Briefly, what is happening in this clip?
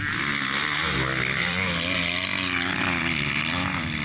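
Suzuki RM-Z450 four-stroke single-cylinder motocross engine running, its pitch rising and falling as the throttle is worked, with two short knocks.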